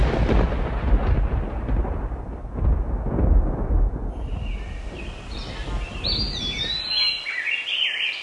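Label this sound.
boom, birds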